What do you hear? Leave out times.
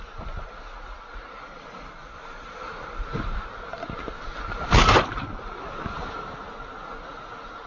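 Surf sloshing and washing against an action camera at the water surface.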